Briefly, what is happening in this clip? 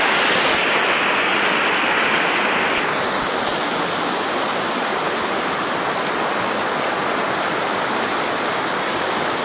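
Shallow river rushing over rocks in rapids, a loud steady wash of water.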